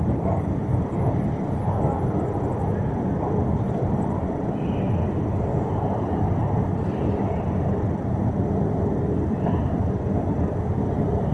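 Steady low rumbling noise of a running escalator, heard while riding it, mixed with the ambience of a large station hall, with a few faint short high sounds now and then.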